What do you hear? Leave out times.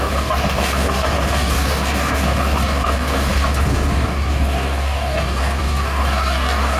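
Engine of small earthmoving machinery running steadily.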